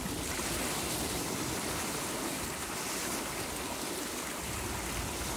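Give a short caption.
Wind-driven lake waves washing and breaking against a rocky shore, swelling and easing in surges, with gusts of wind buffeting the microphone as a low rumble.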